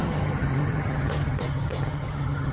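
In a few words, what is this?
motorcycle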